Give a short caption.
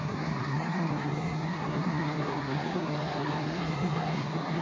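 A fire truck's diesel engine running steadily, a constant low drone.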